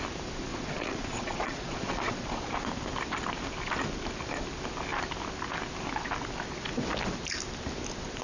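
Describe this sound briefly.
A person chewing crunchy food close to the microphone.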